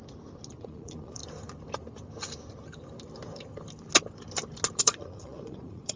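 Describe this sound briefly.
A man chewing raspberries with his mouth close to the microphone, soft mouth sounds over a low steady background.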